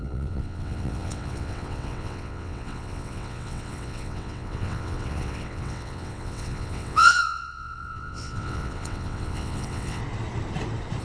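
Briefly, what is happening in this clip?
Diesel locomotive pulling a passenger train, its engine running under the rolling noise of the train. The horn sounds three single-tone blasts.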